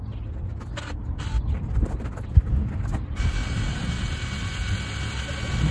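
Rhino ATV electric winch running for about two and a half seconds, a steady whine that starts about three and a half seconds in and cuts off abruptly. Before it come footsteps crunching on gravel and a sharp knock.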